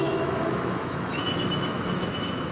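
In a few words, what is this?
traffic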